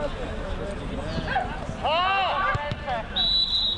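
Footballers shouting to each other across the pitch, with loud calls about two seconds in, then a referee's whistle blown once for about half a second near the end.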